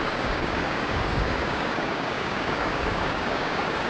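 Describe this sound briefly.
Heavy rain pouring down, a dense steady hiss of rain on the road, roofs and vegetation.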